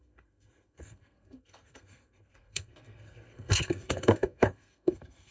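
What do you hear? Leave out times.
Clicks, knocks and scraping as the armature of a Makita HR2450 rotary hammer is worked and pried out of its housing.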